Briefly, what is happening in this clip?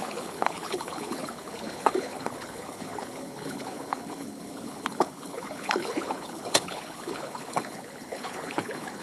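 Small waves lapping and splashing against the shore, with many short irregular splashes and clicks.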